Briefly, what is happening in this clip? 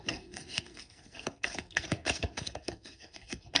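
A deck of tarot cards being shuffled by hand: a fast, irregular run of card slaps and flicks.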